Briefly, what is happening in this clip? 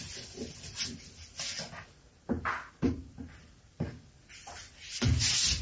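Hands rolling pieces of noodle dough into thin ropes on a wooden board: soft, irregular rubbing and light taps of dough and palms on the wood. A few knocks come later.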